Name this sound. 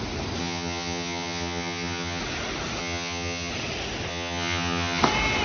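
waterfall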